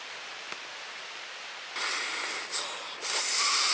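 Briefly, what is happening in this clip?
An inflatable sleeping pad being blown up by mouth.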